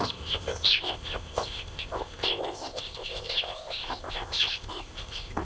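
A flock of chickens clucking and calling over and over, many short calls close together, over a steady low hum.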